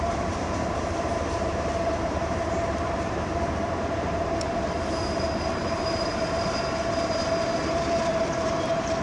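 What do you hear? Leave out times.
Freight train of boxcars rolling past: a steady rumble of steel wheels on rail.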